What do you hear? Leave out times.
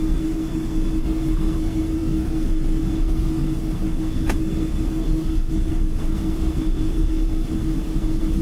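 Cabin noise of a jet airliner taxiing, heard from a window seat: the engines running steadily at taxi power as a low rumble with a constant hum and a faint high whine.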